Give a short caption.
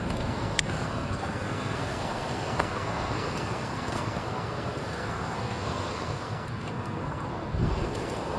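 Steady rush of water pouring over a small dam spillway.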